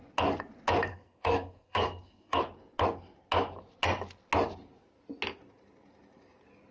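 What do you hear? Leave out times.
Pestle pounding in a mortar to crush an ingredient for the tea.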